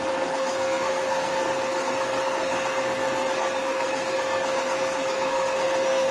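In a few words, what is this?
drill press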